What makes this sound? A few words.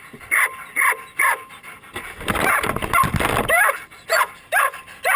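dog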